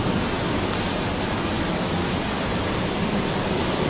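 Steady, even rushing background noise in a large underground passage, with no distinct events.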